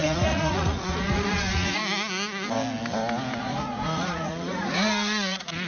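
Motocross dirt bike engine revving up and down, its pitch rising and falling quickly as the throttle is opened and eased.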